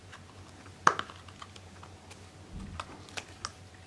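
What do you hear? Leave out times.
Small metal astronomy parts handled by hand.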